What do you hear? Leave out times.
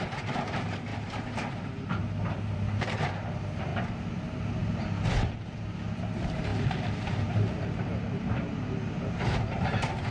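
Hydraulic excavator's diesel engine running steadily while its bucket tears into a building's metal roof and timber frame.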